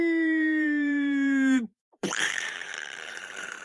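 A man vocally imitating a crash: a long voiced tone sliding slowly down in pitch, like a falling plane, that breaks off about two seconds in. After a brief pause comes a hissing mouth-made explosion that fades away.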